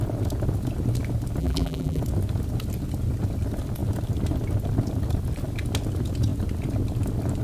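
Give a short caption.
Fire crackling: irregular sharp pops and ticks over a steady low rumble of burning flames.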